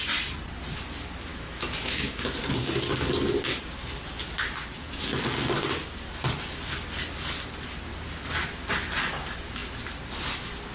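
Plastic parcel wrapping crinkling and tearing as it is pulled open by hand, in irregular rustles and rips.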